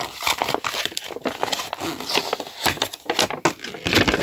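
A folded glossy paper collector's checklist being unfolded by hand, crinkling and rustling in irregular crackles, a few sharper ones near the end.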